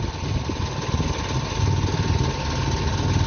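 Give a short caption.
Sailboat's engine running steadily while motoring, a low even drone with a steady whine riding above it.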